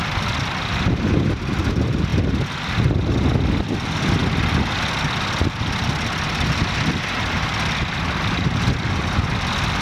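Massey Ferguson 375 tractor's four-cylinder Perkins diesel engine running steadily under load while pulling a reversible plough.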